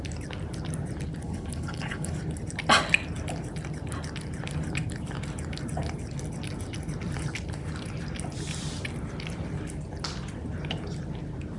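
Cat licking a lickable cream treat from a squeeze tube: small, soft, wet tongue clicks and smacks, over a low steady hum. A brief louder sound stands out about two and a half seconds in.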